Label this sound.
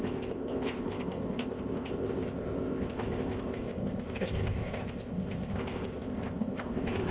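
rally car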